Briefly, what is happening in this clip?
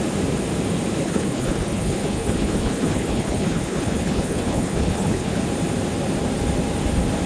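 Steady jet aircraft turbine noise: a constant rushing hum with a thin, high, steady whine.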